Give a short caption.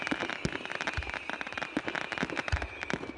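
Fireworks display.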